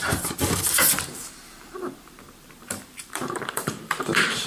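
Handling noise of a fabric windmill petal being fitted onto its rod: rustling and light plastic clicks, with one sharp click about four seconds in.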